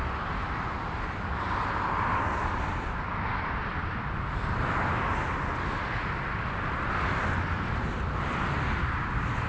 Weetfeld, Hamm, Germany - Zur Gruenen Aue 3
walking to the middle of the motorway bridge and back; Sunday evening…
gehe bis zur Mitte der Autobahnbrücke und zurück; Sonntagabend…
Before due to meet some representatives of an environmental activist organization in Weetfeld, I’m out exploring the terrain, listening, taking some pictures…
Ein paar Tage vor einem Treffen mit Vertretern der “Bürgergemeinschaft gegen die Zerstörung der Weetfelder Landschaft”, fahre ich raus, erkunde etwas das Terrain, höre zu, mache ein paar Fotos…
“Citisen Association Against the Destruction of the Environment”
(Bürgergemeinschaft gegen die Zerstörung der Weetfelder Landschaft)